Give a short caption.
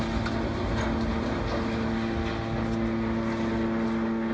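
Ship's horn sounding one long unbroken blast, a steady deep tone with several overtones, over a noisy background.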